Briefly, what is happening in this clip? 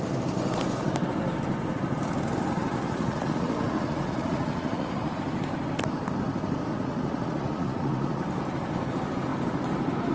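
Go-kart engines running at the track, a steady engine drone with a faint whine that comes and goes and a couple of sharp clicks.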